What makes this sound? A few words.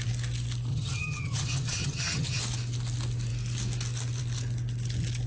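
kitten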